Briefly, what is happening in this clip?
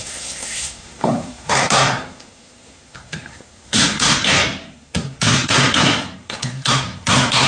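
Small hammer tapping metal pins and parts of a Victorinox Cadet pocket knife during assembly.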